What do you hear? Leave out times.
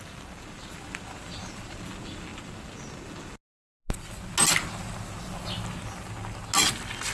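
A spatula scraping and knocking against a wok as stir-fried noodles and cabbage are tossed, a handful of sharp scrapes spread over the time, above a faint steady hiss of the frying.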